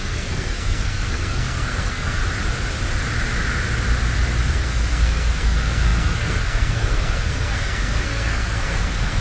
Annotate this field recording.
The ambience surrounding Lake Skannatati. Harriman State Park. Many sounds are heard: water running, visitors chatting, bees, cicadas, and road noise. [Tascam DR-100mkiii & Primo EM-272 omni mics]